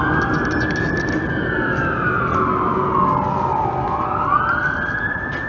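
Boston fire department ladder truck's siren wailing, its pitch climbing quickly and then falling slowly, about once every five seconds, over a steady low rumble.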